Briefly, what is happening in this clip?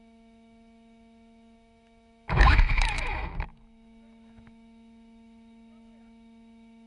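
A steady electrical hum made of several fixed tones.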